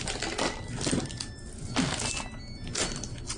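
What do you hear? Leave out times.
Rustling and crinkling of items being handled and set down, with a few scattered light knocks.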